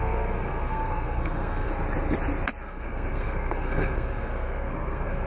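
Steady hiss, then a sharp click about two and a half seconds in and a softer click about a second later, from the Jeep Cherokee's 60-40 split rear seat being folded forward.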